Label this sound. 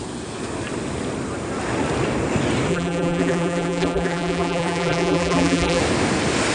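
ocean waves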